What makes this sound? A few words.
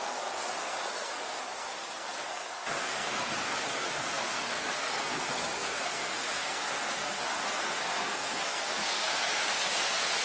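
thunderstorm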